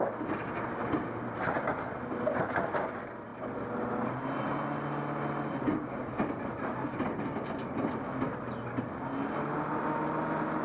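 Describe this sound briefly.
Diesel engine of a McNeilus automated side-loader garbage truck running and speeding up and slowing again as the hydraulic arm reaches out, grips, lifts and dumps a cart, with metal clanks from the arm and cart.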